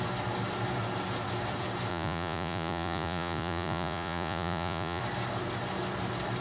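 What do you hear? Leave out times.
Delta bandsaw's motor running steadily with a low hum while a wooden hatchet handle is fed through the blade.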